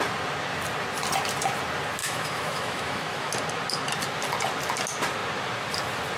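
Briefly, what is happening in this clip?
Plastic cupping cups and a hand pump gun clicking and clattering as the cups are fitted and pumped onto a back.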